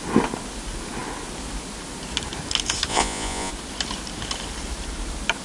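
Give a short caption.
Handling noise from the person filming on the riverbank.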